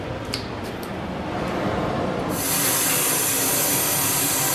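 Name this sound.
cutting torch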